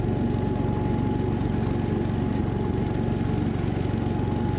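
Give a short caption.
Kohler K241 10 hp single-cylinder engine of a 1972 Gravely Commercial 10A walk-behind tractor running steadily under load, driving its snowblower through deep snow. A thin steady whine sits over the engine note.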